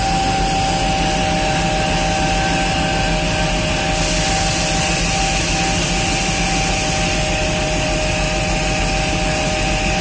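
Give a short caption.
Indian Railways ALCO-type diesel locomotive engine running loud and steady at a standstill, with a continuous high whine over the rumble.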